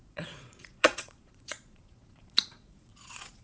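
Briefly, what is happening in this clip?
Crunchy bites into a battered fried shrimp and steady chewing.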